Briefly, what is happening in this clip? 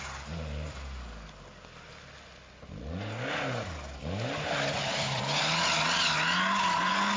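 Autotest car's engine revving hard and dropping back again and again as it is driven through tight turns, with tyres squealing in long stretches.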